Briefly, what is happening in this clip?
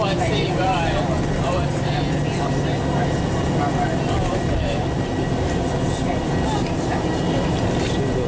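Coach engine and road noise heard from inside the passenger cabin.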